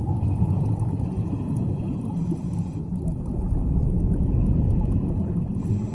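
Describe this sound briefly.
Scuba diver breathing through a regulator underwater.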